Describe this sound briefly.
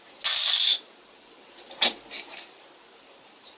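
Stones dropped one at a time into a stainless steel colander, each landing with a bright metallic clatter.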